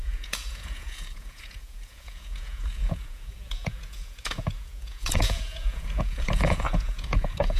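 Low rumble of movement and handling on a head-mounted camera, with a series of sharp knocks and clicks that come more often and louder in the second half.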